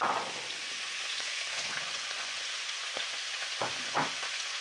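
Carrot sticks, onion and pak choy frying in hot oil in a wok on full heat: a steady sizzle, with a few short louder spurts, the loudest about four seconds in as more vegetables go into the oil.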